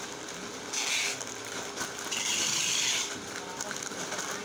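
Plastic snack bags crinkling as they are handled, in two bursts: a short one about a second in and a longer one between two and three seconds in. Under them, a conveyor belt runs with a steady hum.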